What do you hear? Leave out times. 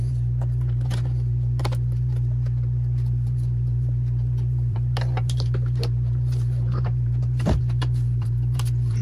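Hands handling stiff plastic parts: a string of sharp clicks, taps and rattles as a white plastic strip is flexed and set down on the sign's backing board.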